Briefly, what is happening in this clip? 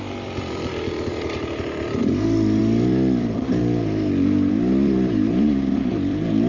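Two-stroke engine of a Beta X Trainer 300 dirt bike being ridden on a trail, its note rising and falling in quick swells as the throttle is worked, with a few brief dips where it drops off.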